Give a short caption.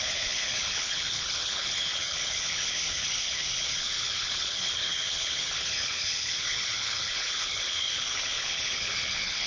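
Steady hissing noise with faint wavering high whistles running through it.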